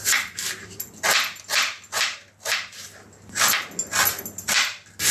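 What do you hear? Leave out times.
Kitchen knife slicing red onions on a wooden chopping board: about a dozen short cuts at an uneven pace.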